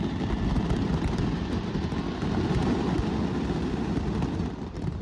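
Fireworks display barrage: many shells bursting together in a dense, continuous crackling and rumbling, dying down near the end.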